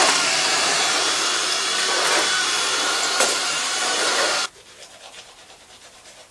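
Cordless stick vacuum cleaner running steadily with a motor whine, then cutting off suddenly about four and a half seconds in. Only faint room sound follows.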